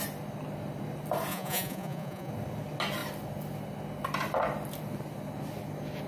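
Steel chef's knife scraping along a wooden cutting board while it slices the skin off a fish fillet, with a few sharp knocks of the blade on the board.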